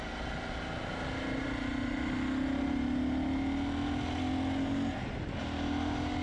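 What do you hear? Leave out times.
Cagiva Elefant 750's air-cooled Ducati V-twin under way, its revs climbing through the gears.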